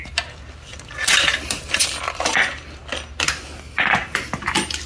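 Scattered clicks and clinks of hard plastic and metal parts being handled as an EVAP canister and its hoses are worked free of a motorcycle's frame, the loudest knock about a second in.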